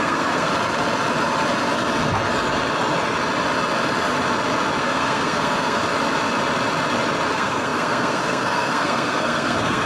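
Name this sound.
propane torch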